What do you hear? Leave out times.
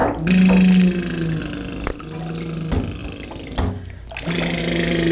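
Bathwater splashing and sloshing as a baby moves his hands in a bathtub, with a few sharp clicks and a steady low hum that steps between two close pitches.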